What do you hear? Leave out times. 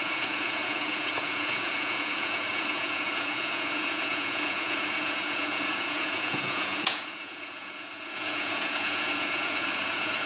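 Electric stand mixer's motor running steadily, its dough hook kneading atta flour into roti dough.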